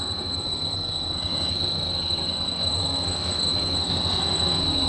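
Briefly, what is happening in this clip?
Pet chew extruder running steadily as it pushes out a twisted chew rope: a constant low hum with a steady high whine over it, growing slowly louder.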